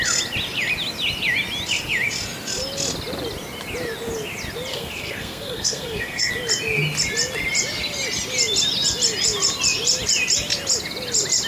Derrysallagh, Geevagh, Co. Sligo, Ireland - Sedge Warbler, Wren, Cuckoo, Cows and Others
I can't remember what time it was exactly, early in the morning but after dawn. I walked down the drive and heard a bird singing that I'd never heard before. I snuck under the Horsechestnut trees and placed the microphone as near as I could to the bird (a Sedge Warbler). There's a nice mix of other singers and some reverberated mooos.